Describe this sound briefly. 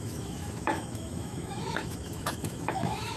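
Wooden rolling pin rolling out paratha dough on a round wooden board: soft rolling and rubbing with scattered light knocks and clicks of the pin against the board, over a faint steady high tone.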